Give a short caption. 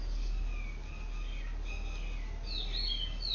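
Small birds chirping.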